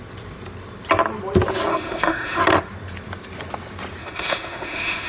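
A few sharp knocks on a tabletop, the loudest about a second in and two more within the next couple of seconds, as a marker is put down on the table; then paper rustling as a sheet of drawing paper is lifted and handled.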